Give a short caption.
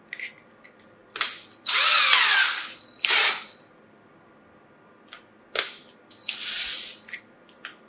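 Cordless drill-driver with a twist bit in its keyless chuck.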